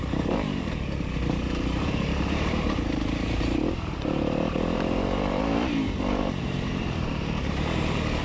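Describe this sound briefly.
Dirt bike engine on a trail ride, revving up and easing off over and over as the throttle changes, with scattered knocks and clatter from riding over rough ground.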